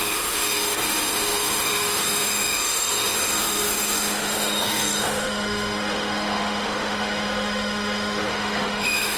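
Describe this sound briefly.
Old cast-iron sawmill saw running with a steady hum while planks are fed through it, the blade cutting wood with a continuous rasping hiss.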